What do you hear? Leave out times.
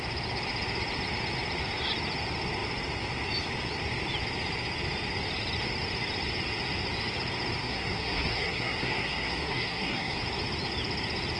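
Bush ambience: a steady high-pitched insect drone, with a few short bird chirps and trills scattered through it over a low background hum.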